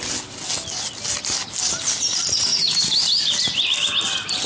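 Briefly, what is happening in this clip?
Birds chirping over a repeated rasping scrape of sawing, as a small metal two-man crosscut saw is worked back and forth.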